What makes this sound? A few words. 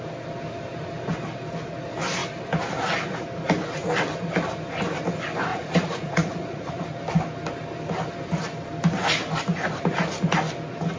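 spoon in bowl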